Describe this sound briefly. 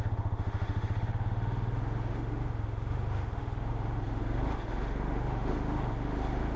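Adventure motorcycle's engine running steadily under throttle as it is ridden through a rutted, soft-sand trail section.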